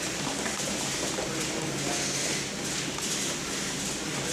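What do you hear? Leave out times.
Wrestlers drilling on mats in a large room: bodies and shoes shuffling and knocking on the mat, with a few sharp thuds and indistinct voices over a steady low hum.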